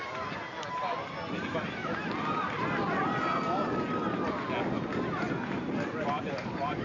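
Indistinct overlapping voices of people at a youth baseball game talking and calling out, no one voice clear, growing louder about one and a half seconds in.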